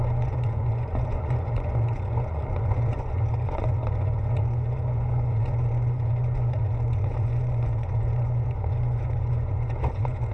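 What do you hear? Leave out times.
Steady, loud low rumble of a bicycle rolling along, picked up through a handlebar-mounted camera: tyre and handlebar vibration with wind noise, and a few light clicks and knocks scattered through it.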